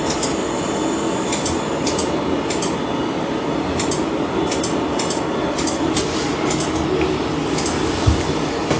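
Cat licking itself close up: a run of small, sharp, wet clicks, irregular and often in pairs, about one or two a second, over a faint steady room hum. A single soft low bump comes near the end.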